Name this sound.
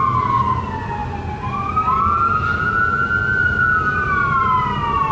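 wail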